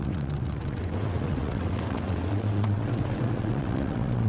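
A car engine running with a low steady hum as the sedan moves off, with a few faint clicks.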